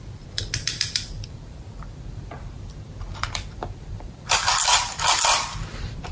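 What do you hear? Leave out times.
Small plastic containers being handled: a quick run of sharp plastic clicks.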